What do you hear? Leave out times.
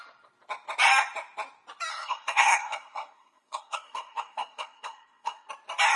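Repeated clucking calls.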